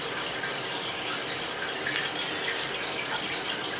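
Aquarium filter's steady trickle of water, a faint even hiss.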